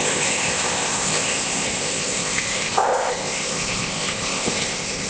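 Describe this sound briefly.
Marinated chicken sizzling in hot oil in a pressure cooker.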